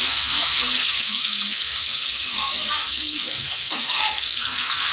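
Hot oil sizzling steadily in a kadhai with cumin seeds frying in it, with a few faint crackles.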